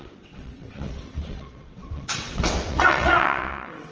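Historical sabre bout exchange: fencers' feet thudding on a wooden floor, then about two seconds in a quick flurry of three sharp sabre strikes, followed by a louder half-second burst of sound as the exchange ends in a double hit.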